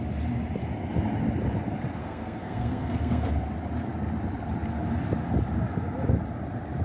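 Wind buffeting the microphone over the steady running of engines: a fishing boat's outboard motor churning the water as the boat floats off its trailer, and the pickup truck that reversed the trailer down the slipway.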